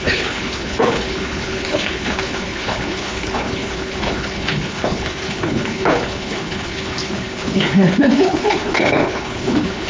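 Food sizzling steadily on a hot tabletop barbecue grill, with utensils clicking and scraping against the pan now and then and a short burst of clatter about seven and a half seconds in.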